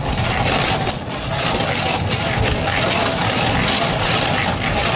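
Motorized cat toy under a fabric cover running: a steady mechanical whirring with a scratchy rustle of the cloth.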